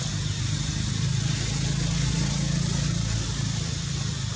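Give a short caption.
Outdoor background noise.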